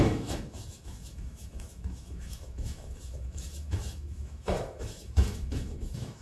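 Hands handling pizza dough on a floured stainless-steel counter: a sharp thump just after the start as the lifted dough comes down onto the steel, then soft pats, presses and rustling as the fingertips spread it flat, with a few light knocks near the end.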